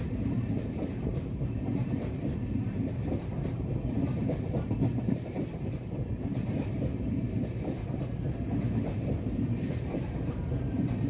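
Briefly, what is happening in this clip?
A passenger train's coaches rushing past at close range on the adjacent track: a loud, steady rumble with a rapid clickety-clack of wheels over rail joints, heard from the doorway of a train on the next line.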